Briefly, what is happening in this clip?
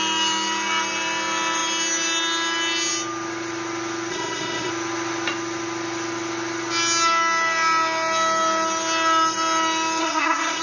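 Router table running a roundover bit.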